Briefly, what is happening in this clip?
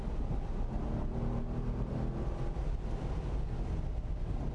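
Chevrolet Corvette C5 Z06's LS6 V8 pulling hard on track, heard inside the cabin.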